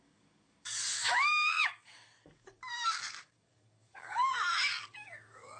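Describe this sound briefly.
Young women screaming and shrieking in playful bursts.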